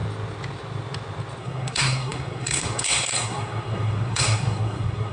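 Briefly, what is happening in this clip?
Stubby ratcheting screwdriver turned by hand, its ratchet giving scattered sharp clicks.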